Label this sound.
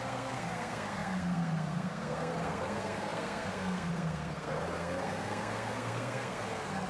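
engine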